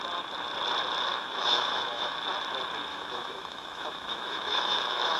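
Weak shortwave reception of the CNR 7 Cantonese broadcast on 15550 kHz through the speaker of a C. Crane Skywave SSB 2 radio: mostly static hiss that swells and fades, with a steady high-pitched whistle and speech barely coming through.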